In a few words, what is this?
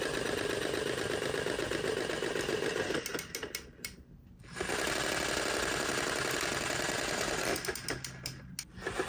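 wind-up toy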